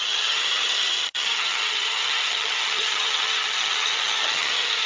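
A Vevor portable band saw, used handheld, running with a steady motor whine as its blade cuts through metal pipe. The sound drops out for an instant just over a second in.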